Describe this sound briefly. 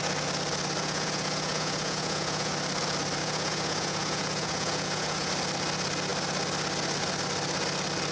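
Noorduyn Norseman's radial engine and propeller droning steadily in cruise flight, mixed with a constant rush of wind.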